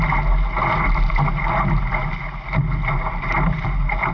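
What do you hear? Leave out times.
Water rushing and splashing along a racing outrigger canoe's hull and outrigger float as the crew paddles hard, with irregular splashes and knocks from the paddle strokes and a low rumble of wind on the microphone.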